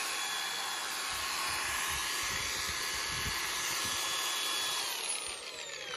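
Makita DGA504 18V brushless 125 mm angle grinder running unloaded with a steady high whine. About four and a half seconds in it is switched off and winds down in a long falling whine as the spindle coasts to a stop.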